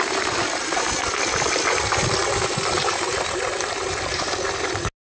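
Water churning and splashing in the wake of a small homemade RC boat's propeller as it speeds across the water, a steady noisy rush. It cuts off suddenly about four and a half seconds in.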